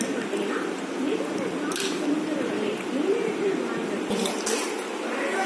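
Indistinct voices talking in the background throughout, with a few light clicks and taps about one and a half seconds in and again near the end.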